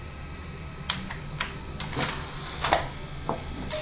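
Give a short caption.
DVD player's disc tray and loading mechanism clicking and knocking as the tray is cycled out and in.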